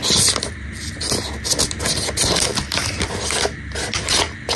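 Marker pen writing on a crumpled sheet of paper: a string of short scratchy strokes, with the paper rustling under the hand.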